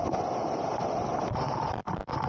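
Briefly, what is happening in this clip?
Waterfall water rushing in a steady, even roar.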